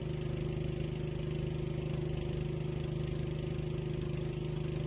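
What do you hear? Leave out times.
Small engine of a towable boom lift running at a steady speed, an even, unchanging hum.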